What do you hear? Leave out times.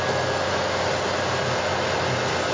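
Claas Lexion combine harvester running while cutting and threshing wheat: a steady, even mechanical rush with a faint whine held through it.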